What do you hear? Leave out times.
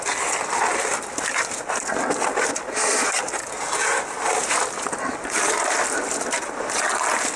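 Gloved hands digging through wet mud and debris in a waterlogged hole: irregular scraping and crackling with frequent sharp clicks and knocks.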